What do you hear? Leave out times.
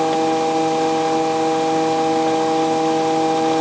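Steady drone of a small helicopter in level cruise, heard inside the cabin: several constant humming tones over an even hiss.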